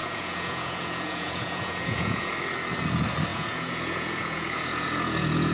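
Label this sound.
buffer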